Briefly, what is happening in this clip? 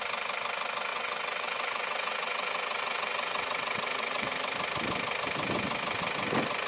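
Engines of stopped light trucks idling steadily.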